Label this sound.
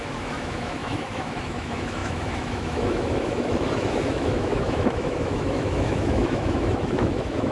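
bus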